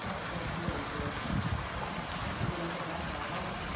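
Courtyard fountain water splashing and trickling steadily.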